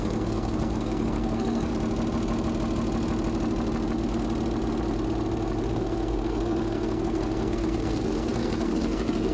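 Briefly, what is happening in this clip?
Homemade Aardema-Braun 60-degree V12 racing engine running on a test stand through open headers, freshly rebuilt with new pistons.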